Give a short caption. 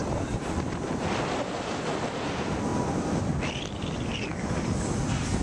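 Wind rushing over the microphone as it is swung through the air on a fairground ride: a loud, steady rush.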